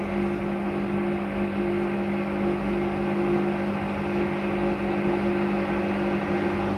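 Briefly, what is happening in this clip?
Hotpoint NSWR843C front-loading washing machine on its 60°C wash, the drum motor humming steadily as the wet, sudsy laundry tumbles.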